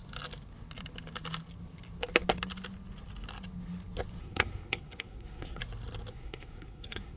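Screwdriver backing out the small screws of a sheet-metal server power supply case (HP HSTNS-PL18): irregular light metallic clicks and taps, with loose screws set down on the bench. The sharpest clicks come about two and four seconds in.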